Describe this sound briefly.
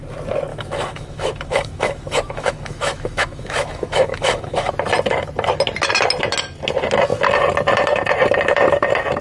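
Hand-cranked metal meat grinder crushing corn kernels: a rapid run of cracks and grinding scrapes as the auger forces the corn through the cutting plate.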